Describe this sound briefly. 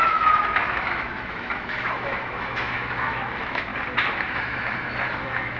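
Supermarket ambience: a shopping cart rolling and rattling lightly over a tiled store floor, over a steady low hum.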